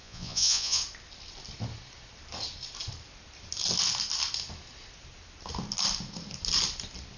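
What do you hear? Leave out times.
A plastic treat-dispensing ball rattling with dry treats inside as cats nudge it over a laminate floor, in about six short bursts of clattering.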